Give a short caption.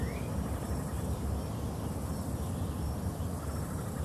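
Dawn outdoor ambience: a steady low rumble under a faint, even high insect trill.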